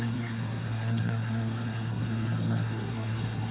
Wooded area, Reading University Campus, Reading, UK - Baby woodpeckers?
I have recently discovered a beautiful pocket of woodland at the fringes of the Harris Gardens in the grounds of Reading University and I wanted to go there to listen to the sounds of the birds who are all very busily chirruping away just now with their babies and their nests. I found a nice clearing, resonant with the songs of birds, but then became aware of something – amplified through my microphones – high up and high pitched in the trees. Luckily I was recording using Chris-Watson’s pro-tip to attach two omni-directional microphones to a coathanger. This gives you a lovely stereo impression of ambient sound, but it also means that when you hear a difficult-to-access sound that is high up, you can wedge your coathanger on a stick and poke it up to the source. That is what I did, standing in a clearing still and near to a tree, watched over by two anxious woodpeckers. I think this sound is what I heard – the sound of their babies in a nest inside the tree. Isn’t it amazing?